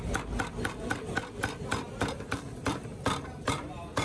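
Cleaver chopping roast meat on a chopping block: a steady run of sharp chops, about four a second, spacing out slightly near the end.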